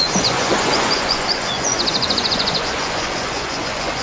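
Small birds chirping in quick, short calls, then a rapid trill of about a dozen even notes near the middle, over a faint steady hiss of outdoor ambience.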